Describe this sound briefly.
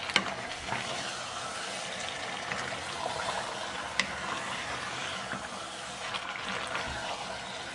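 Beef tripe cooking in a simmering tomato sauce in a pot, the sauce sizzling steadily while a wooden spoon stirs it, with irregular knocks of the spoon against the pot.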